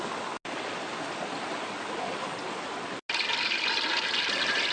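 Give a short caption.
Steady rushing of a stream, with a louder, brighter hiss of whole frogs frying in hot oil in a steel wok in two long stretches. The sound drops out for an instant several times.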